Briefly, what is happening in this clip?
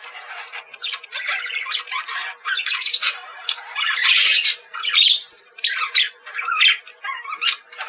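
Parakeets calling: many short, high calls in quick, uneven succession.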